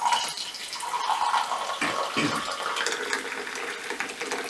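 A hot drink being poured in a steady stream from a stainless steel thermos flask into a ceramic mug, splashing and gurgling as the mug fills.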